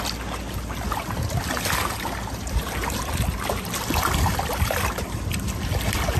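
Water splashing and churning irregularly as a large hooked shark thrashes at the surface beside a dock, over a low rumble of wind on the microphone.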